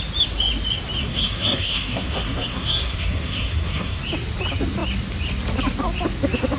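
Chickens foraging: a run of short, high peeps repeated about two or three times a second through most of the stretch, fading toward the end, with low clucks scattered among them, more of them in the second half.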